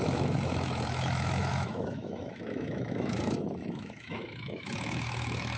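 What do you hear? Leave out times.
Mahindra 585 DI tractor's diesel engine running hard under load as it climbs a loose sand dune with its rear tyres digging in.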